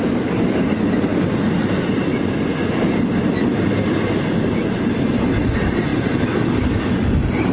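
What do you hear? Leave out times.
Double-stack intermodal container train's well cars rolling past, a steady rumble of steel wheels on rail with a clickety-clack.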